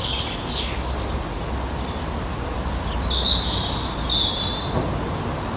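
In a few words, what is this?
songbird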